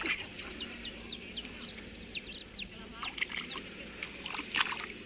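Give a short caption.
Outdoor ambience of birds chirping in many quick, falling notes over a steady high-pitched tone.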